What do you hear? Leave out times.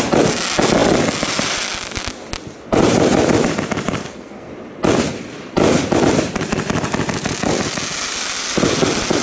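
Bright Star Vindicator 72-shot firework barrage firing.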